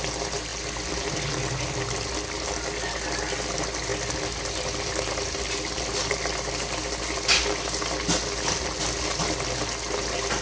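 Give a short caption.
Catfish curry in coconut milk simmering in a pot: a steady bubbling hiss.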